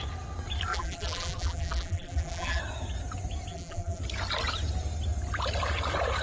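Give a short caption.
River water splashing and sloshing around a wading man as he rocks and drives a wooden pole into the riverbed, in three spells.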